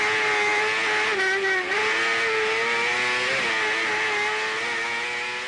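Kart cross racer's engine running hard at high revs, heard onboard, its pitch rising and dipping with the throttle and briefly breaking about one and a half and three and a half seconds in. The sound fades out near the end.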